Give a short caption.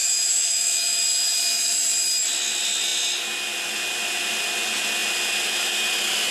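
Sliding table saw running at speed with a steady high whine while cutting plywood panels.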